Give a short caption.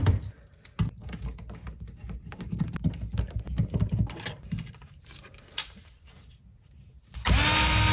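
Power drill/driver unscrewing a wall outlet's mounting screws.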